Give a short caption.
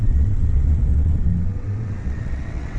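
Porsche 997.1 Carrera's 3.6-litre flat-six on its stock OEM exhaust, accelerating away through the gears at ordinary pace: the engine note climbs, drops back at each upshift and climbs again several times. A heavy low wind rumble on the following camera's microphone runs under it.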